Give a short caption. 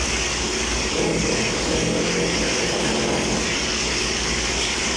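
Hot cooking oil sizzling steadily in a pot as fish fries.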